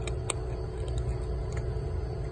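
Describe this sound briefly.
Cat eating dry kibble, a few faint sparse crunches over a steady low mechanical hum.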